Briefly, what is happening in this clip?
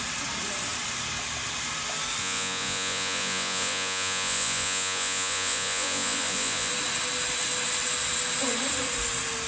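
Electric nail drill (e-file) running with a steady whine as its metal bit files gel polish off acrylic nails.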